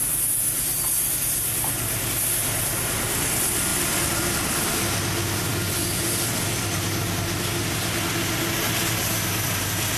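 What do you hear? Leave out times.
Diesel-electric freight locomotives approaching and passing, their engines' low steady drone growing louder.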